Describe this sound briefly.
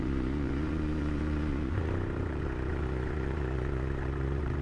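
Royal Enfield Interceptor 650's air-cooled parallel-twin engine and stock exhaust running under way, heard from the rider's seat. Its pitch rises and falls several times.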